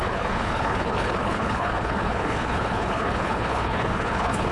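Hino Poncho small bus heard from inside the cabin while driving between stops: a steady diesel engine drone and road noise, with a faint steady high tone running through it.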